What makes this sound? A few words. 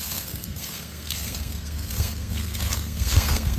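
leaves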